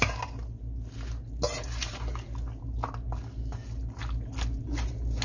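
A metal slotted spatula scraping and clinking against a stainless steel mixing bowl in irregular strokes as sliced zucchini, squash, onion and carrots are tossed in vinaigrette, with a steady low hum underneath.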